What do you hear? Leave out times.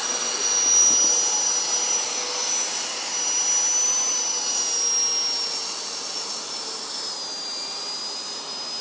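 70 mm electric ducted fan of an RC jet boat, a high-pitched whine as the boat runs across the water.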